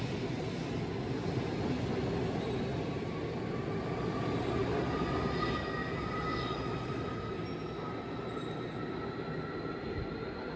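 Train running on the rails, loud and steady, with a faint whine that slowly rises in pitch; the noise eases off a little in the second half.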